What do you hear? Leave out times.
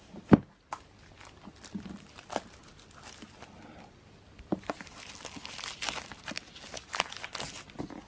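Cardboard merchandise box and its paper contents being handled on a table: scattered sharp knocks and taps.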